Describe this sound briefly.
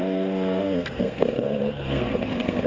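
KTM 150 XC two-stroke single-cylinder dirt bike engine being ridden hard on and off the throttle, its pitch rising and falling over and over through revs and gear changes.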